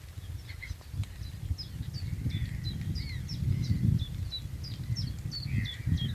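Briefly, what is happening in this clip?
Wild birds calling over flooded riverside reeds.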